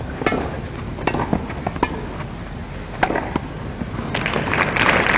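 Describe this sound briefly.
Tennis rally.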